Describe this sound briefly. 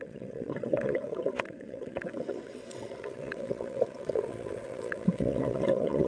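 Underwater sound through a camera housing.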